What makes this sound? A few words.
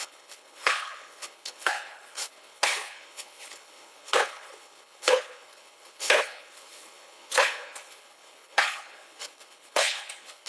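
saw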